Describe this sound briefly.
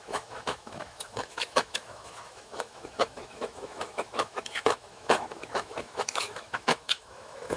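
Close-miked eating of spicy ramen noodles and gimbap: chewing with many crisp mouth clicks, mixed with chopsticks and a wooden ladle scraping the ceramic bowl.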